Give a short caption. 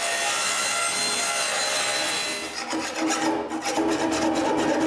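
Table saw running and cutting plywood fed on edge, taking a shallow rebate the thickness of a hinge.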